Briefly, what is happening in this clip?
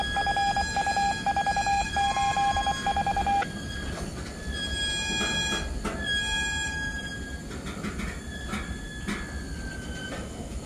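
Freight train boxcars rolling past with a steady rumble of steel wheels on rail.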